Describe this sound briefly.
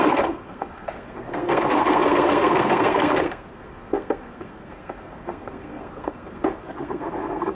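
Electric domestic sewing machine stitching through waxed cotton duck canvas.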